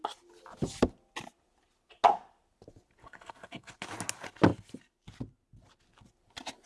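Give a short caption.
Hands handling cardboard trading-card boxes and cards on a desk mat: irregular knocks, taps and scrapes as the boxes are picked up and set down.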